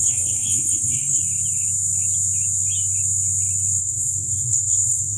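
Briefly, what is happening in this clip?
Steady high-pitched drone of insects with birds chirping in short repeated calls over it, and a low steady hum underneath.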